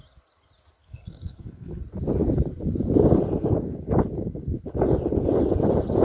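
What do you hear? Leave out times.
Wind buffeting the microphone in irregular gusts, loudest in the low end, with short lulls between gusts.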